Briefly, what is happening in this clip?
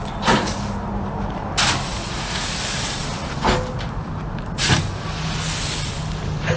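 Shovel digging into a pile of dry, decomposed oak leaves and compost.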